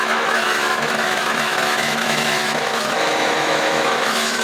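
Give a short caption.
Woodworking planing machines running.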